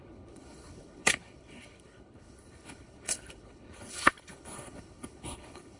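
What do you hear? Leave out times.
Splitting maul striking a round of firewood on a chopping stump.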